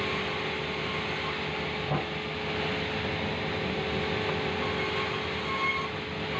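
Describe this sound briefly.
Sawmill band saw running steadily with a constant hum, its blade cutting through lengths of timber being fed into planks.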